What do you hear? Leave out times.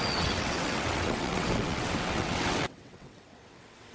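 Wind rushing over the microphone and water rushing along a hull, heard as a loud, even roar.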